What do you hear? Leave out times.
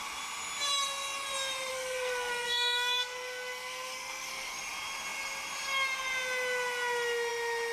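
Electric motor of an old-style aluminium router, the kind used to rout sliding and swing door frames and the wheel slots of sliding screen doors, running with a loud high whine. Its pitch dips and the sound swells several times as it is worked.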